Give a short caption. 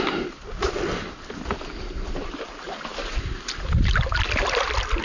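Kayak paddle strokes in calm water: the blades dip and pull with irregular splashes, and water drips and trickles off them between strokes.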